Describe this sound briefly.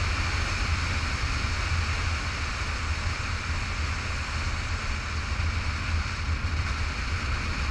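Motorcycle riding at a steady cruising speed: wind buffeting the microphone, with a heavy low rumble, covers the engine and road noise.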